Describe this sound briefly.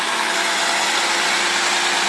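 Diesel engine of a Ponsse forestry forwarder running as the machine drives slowly up onto a lowbed trailer, its engine note shifting up and down in steps.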